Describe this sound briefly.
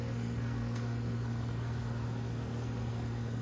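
Small propeller plane in flight, its engine and propeller running steadily and heard from inside the cabin as a loud, even drone with a low hum.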